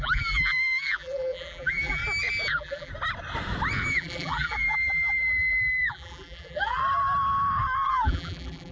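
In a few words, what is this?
screaming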